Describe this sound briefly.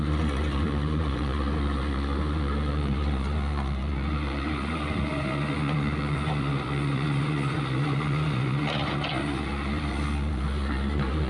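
Caterpillar crawler excavator's diesel engine running steadily as it digs and swings its boom.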